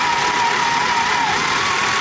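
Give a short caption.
Small replacement electric motor and plastic gear train of a 1979 Tomy Hit and Missiles toy running steadily, turning the target film belt.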